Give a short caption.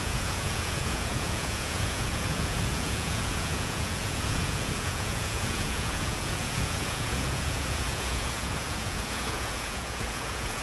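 A river ferry under way: a steady rush of water along the hull over a low, constant engine rumble.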